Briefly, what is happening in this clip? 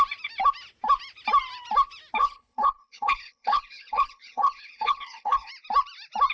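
Bird-lure recording of rails calling together (white-breasted waterhen, common moorhen and a crake).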